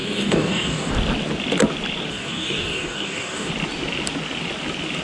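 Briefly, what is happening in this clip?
Baitcasting reel being worked on a lure retrieve.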